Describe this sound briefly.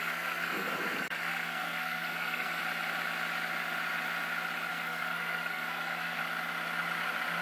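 Milling machine running with a small end mill cutting an aluminium plate: a steady whine over a low hum and hiss.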